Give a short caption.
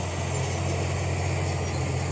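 Hitachi hydraulic excavator's diesel engine running steadily as the machine swings, a constant low hum.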